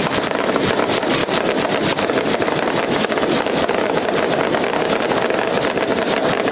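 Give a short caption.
Fireworks barrage: a dense, unbroken rattle of crackling bursts and bangs.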